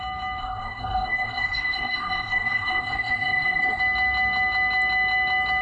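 Warning bells of a Dutch AHOB automatic level crossing ringing in a rapid, even rhythm as the barriers come down, warning that a train is approaching. They grow somewhat louder over the first couple of seconds.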